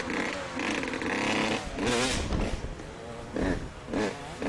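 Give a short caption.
Dirt bike engines on a motocross track, revving up and falling back over and over as the throttle opens and closes through the turns, with several sudden loud rushes of noise.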